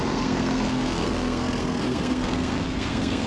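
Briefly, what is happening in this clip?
Briggs & Stratton LO206 single-cylinder four-stroke kart engine running at racing speed, heard from on board the kart.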